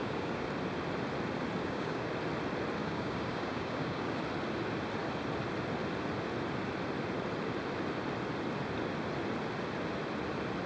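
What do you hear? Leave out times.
River water rushing over a low concrete weir: a steady, loud rush.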